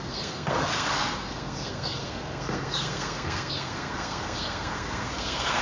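Floor squeegee working wet tiles: two sharp knocks about two seconds apart and soft swishes of water being pushed across the floor.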